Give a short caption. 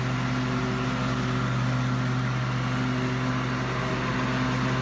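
Mower engine running steadily at a constant pitch while slashing long, overgrown grass.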